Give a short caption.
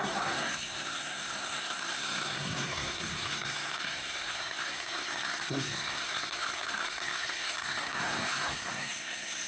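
Gas burner flame hissing steadily as it heats an aluminium can, with brief louder surges of the flame now and then.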